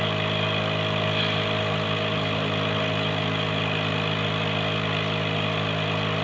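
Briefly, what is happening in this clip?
Aquarium air pump humming steadily, with air bubbles rising from the air stone and bursting at the surface.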